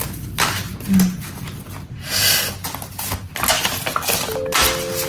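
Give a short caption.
Polymer banknotes being handled and counted by hand: crisp rustles and flicks of the plastic notes, with a few sharp clicks.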